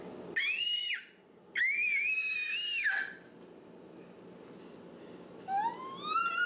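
Six-month-old baby girl squealing: three loud, high-pitched squeals, the first short, the last rising in pitch.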